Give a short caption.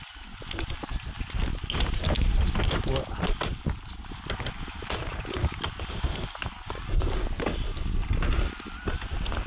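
Mountain bike ridden over a rough forest trail, heard from a camera on the rider: a steady rumble of rolling and handling noise with frequent sharp clicks and rattles from the bike.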